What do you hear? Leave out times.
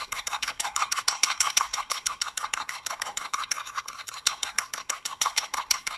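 A fork beating an egg wash, one egg with a splash of cold water, in a small bowl: quick, even strokes of the fork scraping and clinking against the bowl.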